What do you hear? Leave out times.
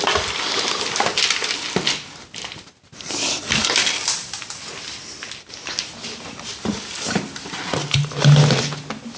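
Crumbled dog kibble tipped out of a plastic jar into a plastic bucket, with scattered knocks and clatters of the jar being handled, and later the jar set back down on its board. No motor is running.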